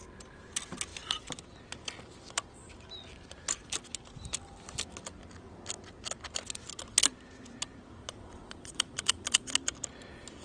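Irregular light clicks and taps of an All American Five tube radio's sheet-metal chassis being handled and turned over in gloved hands, with one sharper click a little past halfway.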